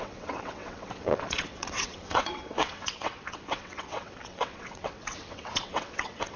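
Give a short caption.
Close-miked eating of Chapagetti black bean instant noodles: wet, clicking chewing and mouth sounds run on steadily.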